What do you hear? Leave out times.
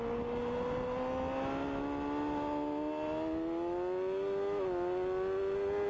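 1000cc-class superbike engine on a qualifying lap, heard from a camera mounted on the bike with wind rush.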